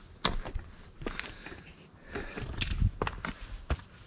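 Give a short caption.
Footsteps climbing a steep rocky forest trail: an irregular run of crunches, scuffs and knocks as feet land on stones, dirt and twigs.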